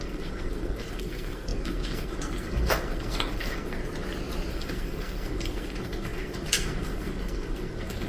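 Goldendoodle puppies lapping and smacking at wet puppy mush in a shared bowl: many small, soft wet clicks, with two sharper clicks about two and a half seconds in and again about six and a half seconds in.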